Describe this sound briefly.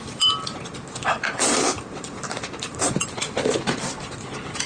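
Eating sounds at a table: noodles being slurped and chewed, with chopsticks clicking against plates and bowls in scattered short sounds.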